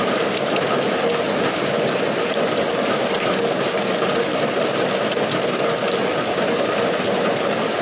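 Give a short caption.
Steady rain on a window and its wooden ledge: an even hiss with scattered sharper drop ticks, unchanging throughout.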